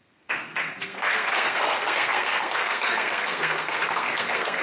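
An audience applauding with many hands clapping. It starts about half a second in and quickly builds to dense, steady applause.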